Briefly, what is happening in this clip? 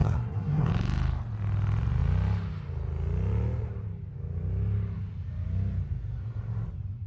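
Mercedes-Benz E55 AMG's supercharged V8 revving up and down again and again as the rear wheels spin and the car slides through wet snow.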